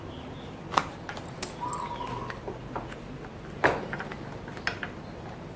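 Scattered light clicks and taps of handlebar parts on an electric scooter being handled and repositioned, around the brake lever and throttle grip. The sharpest click comes about four seconds in.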